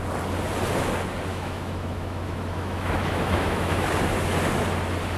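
Ocean surf washing on the beach, swelling twice, with wind on the microphone and a steady low hum underneath.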